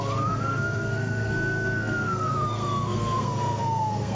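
Fire engine's siren wailing, heard from inside the cab: the pitch climbs quickly at the start, holds high for about a second, then falls slowly through the rest. A steady low engine drone runs underneath.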